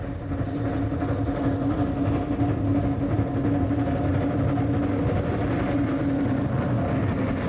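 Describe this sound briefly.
Narrow-gauge steam locomotives running with trains, sounding long steady whistle blasts.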